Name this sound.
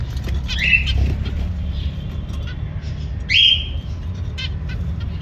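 finch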